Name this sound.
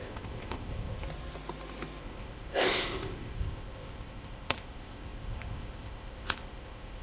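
keyboard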